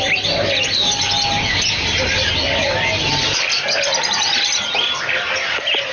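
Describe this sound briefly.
Many caged songbirds chirping and whistling over one another.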